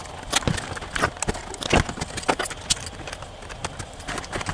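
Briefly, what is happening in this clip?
Irregular light clicks and knocks of plastic and metal parts being handled as a Sony CCD-FX425 8mm camcorder is taken apart on a hard bench.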